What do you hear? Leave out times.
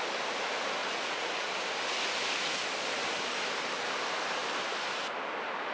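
Sea surf: small waves breaking and washing up a flat sandy beach, a steady rush of water whose hiss swells briefly a few times as a wave runs in.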